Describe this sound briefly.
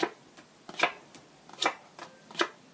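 Playing cards dealt one at a time from the hand onto a close-up mat, each card going down with a sharp click. A few scattered clicks come first.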